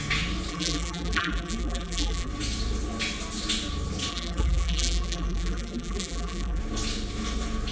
small mics placed in the drainage well on the street